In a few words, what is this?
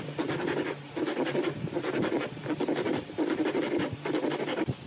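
hand saw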